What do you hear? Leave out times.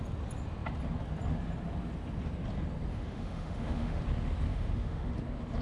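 A steady low rumble.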